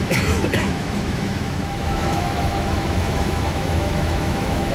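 Steady low rumble of a Boeing 787 cabin on the ground with its engines running, with a faint steady whine coming in about two seconds in. Two sharp knocks land in the first second.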